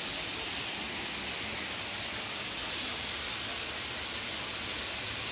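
Water rushing over rocks in a shallow mountain stream's small cascades: a steady, even hiss.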